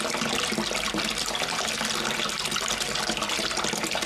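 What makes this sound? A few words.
bath water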